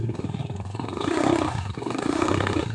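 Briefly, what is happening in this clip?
ATV (quad bike) engine running, its revs rising and falling again and again as it is ridden along a dirt track.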